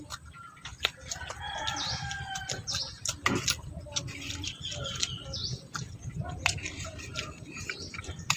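A rooster crowing and chickens clucking, faint, with soft mouth clicks of chewing throughout.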